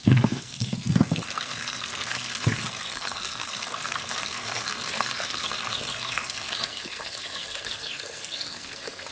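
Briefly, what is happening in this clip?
Water running and splashing steadily.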